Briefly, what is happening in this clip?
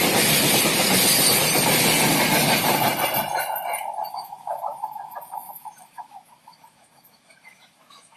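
Double-stack container freight wagons rolling past at close range, a loud steady rumble of wheels on rails.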